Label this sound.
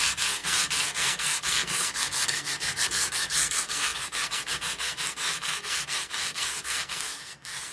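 sandpaper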